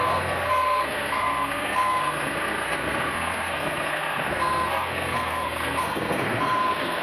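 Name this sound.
forklift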